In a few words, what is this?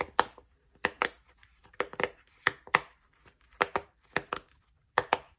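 pop-it fidget toy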